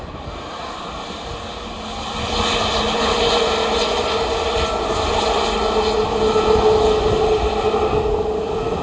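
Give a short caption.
Airbus A321neo's CFM LEAP-1A turbofan engines running at taxi power.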